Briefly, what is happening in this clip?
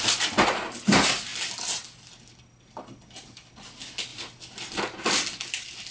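Gift wrapping paper being ripped off presents and crumpled, in irregular rips of varying length.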